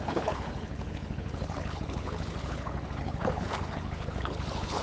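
Boat engine running with a steady low drone, with a few faint clicks about half a second, three and four and a half seconds in.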